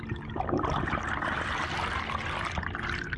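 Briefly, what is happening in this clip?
Underwater sound on a diver's camera: a steady low rumble of the water around the housing.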